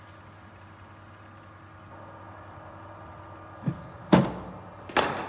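A bowling machine delivers a hard cricket ball that is driven off the bat on an indoor artificial pitch. After a quiet stretch with a low steady hum, there is a faint click, then a loud sharp knock about four seconds in and a second one just under a second later.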